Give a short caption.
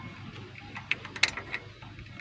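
Scattered light clicks and knocks of handling work: a battery tester's clamp and coiled cable being moved around a backhoe's batteries and engine.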